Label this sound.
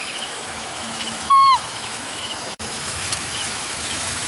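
birds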